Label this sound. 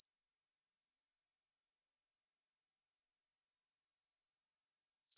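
test tone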